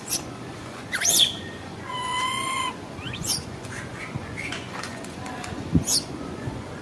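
Young macaque calling: a few short, sharp high-pitched cries and one longer whistle-like coo about two seconds in.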